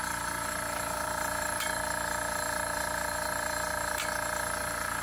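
TimberTech airbrush compressor with a tank running steadily, a very quiet, fast even pulsing hum as it builds air pressure in its tank. Two brief clicks, about one and a half and three and a half seconds in.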